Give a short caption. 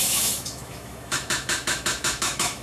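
Kitchen utensil sounds over a steady low hum.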